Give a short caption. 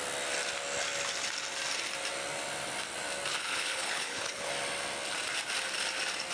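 1980s Command battery-operated mini vacuum cleaner running steadily, its small motor whining at a pitch that wavers a little. Its bristle brushes scrape over the wooden table as it picks up small bits of paper, with many little clicks.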